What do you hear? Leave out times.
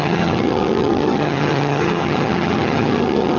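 1979 Goblin Housemaid GL888 upright vacuum cleaner running.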